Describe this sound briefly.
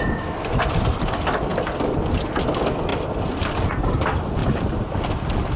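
Oyster workboat's engine running steadily, under an irregular clatter of oyster shells knocking together as they are culled by hand on a wooden culling board.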